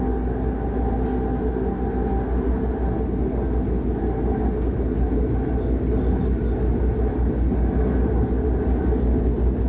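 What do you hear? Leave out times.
Passenger train running at speed, heard from inside the carriage: a steady low rumble of wheels on rails with a constant whine from the drive.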